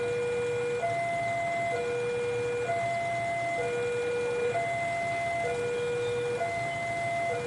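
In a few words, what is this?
crossing alarm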